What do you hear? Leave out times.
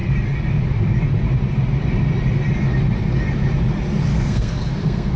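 Steady low rumble of a car's engine and tyres on the road, heard from inside the cabin while driving at a steady speed.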